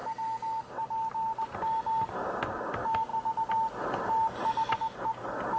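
Morse code from an ARRL code-practice transmission received over a ham radio: a single-pitched beep keyed on and off in dits and dahs, with a hiss of band noise behind it that swells twice.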